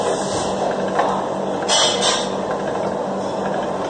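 Hand-cranked pasta machine turning as a sheet of fresh pasta dough passes through its cutter into noodles, a mechanical whirring with short louder knocks about one and two seconds in, over a steady background hum.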